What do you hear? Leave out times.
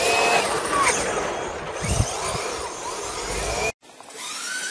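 A radio-controlled car's motor whining, rising and falling in pitch as it drives, with low wind rumble on the microphone.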